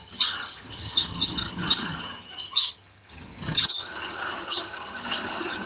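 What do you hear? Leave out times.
Gouldian finches chirping in an aviary: many short, high calls scattered throughout over a faint steady hiss.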